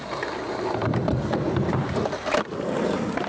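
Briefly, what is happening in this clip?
Skateboards on a concrete skatepark: wheels rolling.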